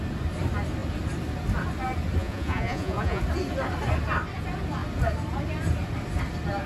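Peak Tram funicular car running down its track, heard from inside the cabin as a steady low rumble, with passengers talking over it.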